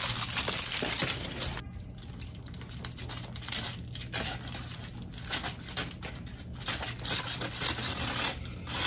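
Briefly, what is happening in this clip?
Aluminium foil crinkling and rustling in uneven bursts as hands unwrap and handle a sandwich wrapped in it.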